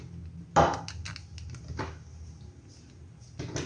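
Handling knocks from a plastic stand mixer as its whisk head is set over the bowl: one sharp knock about a second in and a few softer knocks near the end, with a faint low hum throughout.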